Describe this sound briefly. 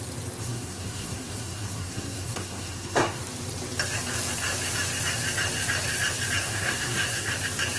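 Diced onions frying in hot oil in an aluminium pan, sizzling steadily as a metal spoon stirs them.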